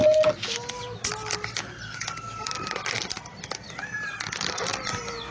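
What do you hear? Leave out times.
Chickens clucking, short level-pitched calls scattered throughout.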